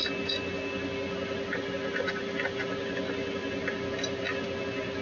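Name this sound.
screwdriver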